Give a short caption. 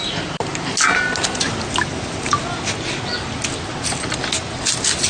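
Red onion being sliced on a bonti, a curved blade fixed upright in a wooden base: a string of short, crisp cutting snips.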